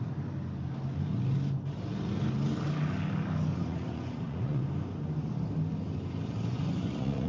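Engines of several straight-stock demolition derby cars running and revving loudly, rising and falling unevenly, with a blurred mix of exhaust noise.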